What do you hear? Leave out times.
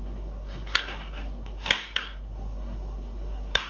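Chef's knife chopping peppers on a glass cutting board.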